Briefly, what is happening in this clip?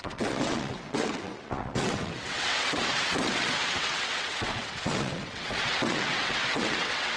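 Aerial fireworks shells bursting in quick succession: a dense, irregular run of bangs over a continuous high hiss.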